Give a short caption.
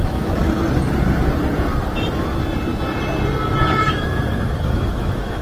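Steady low rumble of a motorcycle engine and road noise heard from the rider's own bike while riding in city traffic, with a few faint brief higher sounds from the surrounding traffic.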